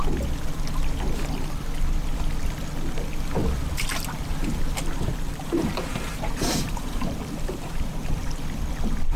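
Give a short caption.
Small motorboat's engine idling with a steady low hum, with water sloshing in a fish tub and a few sharp knocks as the catch is handled on deck.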